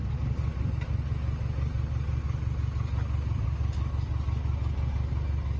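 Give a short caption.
Motorcycle engine idling close by, a steady low thrum, with faint voices in the background.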